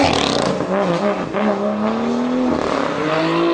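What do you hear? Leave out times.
Several sports cars accelerate away one after another, each engine revving up and dropping back at the gear changes. Sharp exhaust pops and crackles come in between the pulls.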